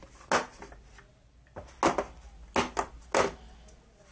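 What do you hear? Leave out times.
Hand tools such as screwdrivers being pulled from and pushed back into the slots of a moulded plastic tool case: irregular plastic clicks and clacks.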